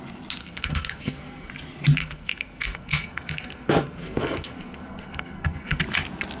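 Plastic housing of a VW Golf Mk2 dashboard rocker switch being handled and prised apart by hand: a run of small, irregular plastic clicks and snaps, the sharpest about two and three and a half seconds in.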